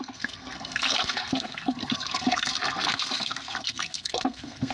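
Water splashing and sloshing in a plastic bucket as a hand churns through it grabbing at live fish, which thrash in the water. The splashing turns loud and busy about a second in.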